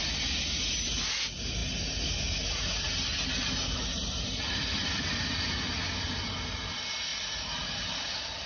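Rear diesel locomotives of a loaded BNSF coal train rolling past, engines running and wheels on the rails, under a steady hiss. A brief loud rush of noise comes about a second in, and the sound fades as the locomotives move away.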